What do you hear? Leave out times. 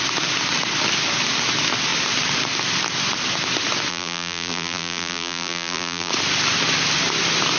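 Steady rain falling, a dense even hiss full of fine drop ticks.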